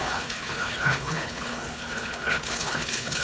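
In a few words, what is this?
liquid pouring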